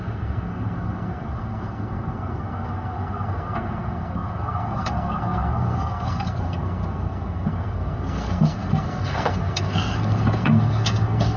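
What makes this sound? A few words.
background hum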